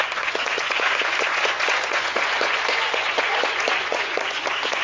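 Audience applauding: many hands clapping at once, steady for several seconds.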